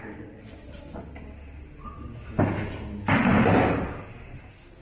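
Lid of a plastic vaccine cool box being handled and shut: a knock, then about a second later a louder clatter of two or three knocks.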